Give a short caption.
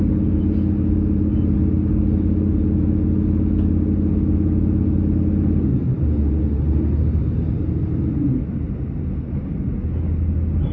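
A train running, heard from inside the carriage: a steady low mechanical drone with rolling noise.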